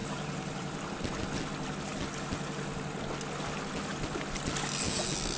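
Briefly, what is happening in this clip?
Boat's outboard engine running steadily at trolling speed, with wind and water noise.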